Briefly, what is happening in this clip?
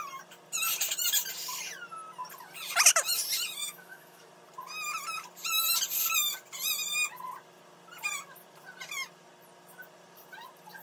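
An animal's high whining calls: many short cries that rise and fall in pitch, repeated all through.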